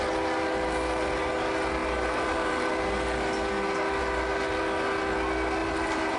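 Train-style air horn on a truck blowing one long, steady chord of several tones for about six seconds, then cutting off near the end.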